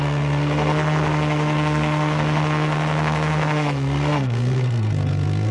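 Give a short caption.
Engine of a modified John Deere lawn tractor running loud at high revs during a burnout.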